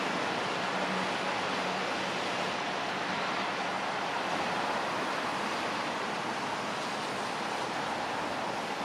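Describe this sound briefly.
Docklands Light Railway train running past on elevated track.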